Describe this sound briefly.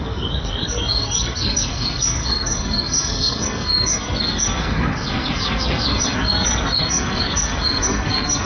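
Songbirds singing.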